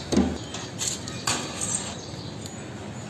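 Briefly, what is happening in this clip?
A few short, light clicks and knocks.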